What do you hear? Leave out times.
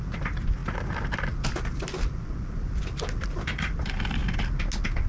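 Irregular small clicks, taps and rattles of a screwdriver and small metal and plastic parts handled during a graphics-card teardown, over a low steady hum.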